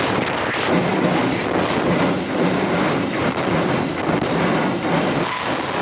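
Container freight train wagons running past at close range: a steady noise of steel wheels on the rails, with repeated clicks as the wheels pass over the rail joints.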